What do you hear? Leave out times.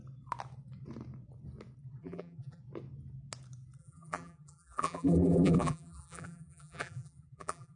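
Slate pencils being bitten and chewed close to the microphone: an irregular run of sharp, dry crunches and snaps.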